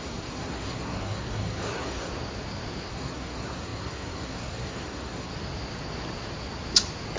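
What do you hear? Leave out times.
Insects droning steadily at one high pitch.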